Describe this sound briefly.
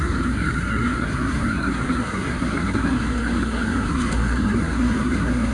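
John Deere combine running steadily while harvesting wheat, heard beside its header as the reel and cutter bar take in the crop.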